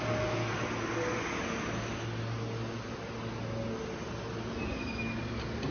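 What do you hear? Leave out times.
R160A subway train standing at a station platform, its on-board equipment giving a steady electrical hum.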